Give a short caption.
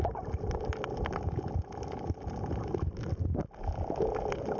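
Muffled underwater water noise picked up by a camera held below the surface: water churning and gurgling, with irregular low thuds.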